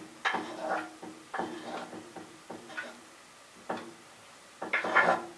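Kitchen work: a series of irregular sharp knocks and clinks, each with a short ring.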